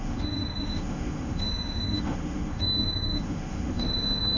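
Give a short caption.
Car's warning chime with the driver's door standing open.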